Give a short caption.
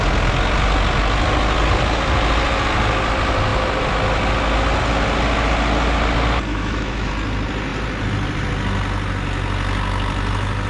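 Sonalika DI 750 III tractor's diesel engine running steadily under load while pulling a trolley heaped with soil. The sound changes abruptly a few times.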